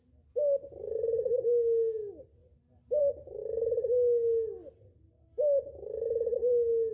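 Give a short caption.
Puter pelung, a domestic ringneck dove breed, cooing over and over.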